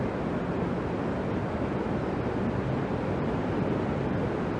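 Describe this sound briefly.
Floodwater rushing steadily across a road, a constant hiss of moving water.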